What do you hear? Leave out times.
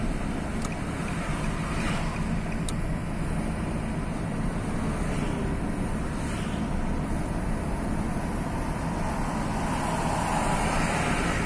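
Steady engine and tyre noise of a car driving on a highway, heard from inside the cabin.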